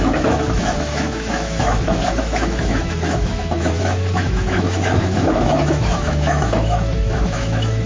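A metal spatula scraping and stirring spice paste around a metal kadai, with the paste sizzling as it fries in a little mustard oil. The paste is at the stage of being fried down (kosha) with turmeric and salt.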